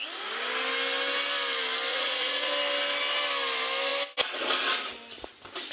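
Electric hand planer switched on, its motor whining up to speed and running steadily while it cuts along a wooden plank, the pitch sagging a little under load. It stops abruptly about four seconds in, followed by a sharp knock and lighter clattering of the wood being handled.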